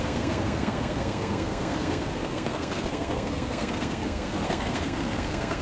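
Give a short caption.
Norfolk Southern freight train rolling past close by.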